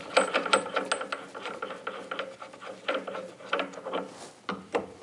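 Rubber contact wheel of a MAG-8200 lawn mower blade sharpener being turned by hand and worked off its arbor after loosening with a spanner wrench. The parts give a run of irregular light clicks and ticks.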